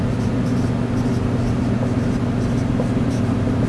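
Dry-erase marker scratching on a whiteboard in short handwriting strokes, over a steady low room hum.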